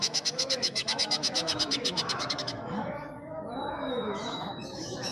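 Cucak ijo (green leafbird) singing a fast, even run of high notes, about eleven a second, that breaks off about two and a half seconds in. After it come softer, varied bird notes over a murmur of voices.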